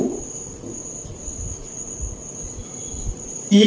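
A steady high-pitched tone runs through a quiet pause over faint room noise, with a man's voice coming back near the end.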